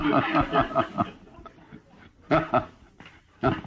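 Laughter: about a second of rapid chuckling, followed by two short laughs later on.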